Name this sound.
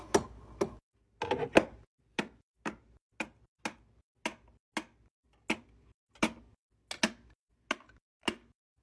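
cosmetics containers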